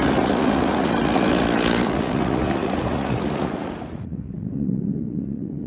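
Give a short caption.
Dirt bike engine revving as the bike pulls away and rides across the flat.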